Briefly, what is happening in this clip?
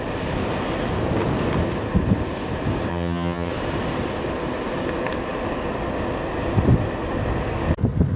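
Strong wind rushing over the microphone during a bike ride, growing slowly louder.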